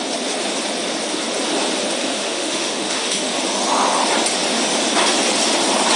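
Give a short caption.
Tornado winds at close range: a loud, continuous rushing roar.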